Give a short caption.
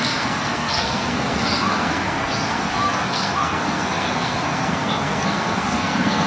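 Outdoor ambience: a steady background hiss with small birds chirping on and off.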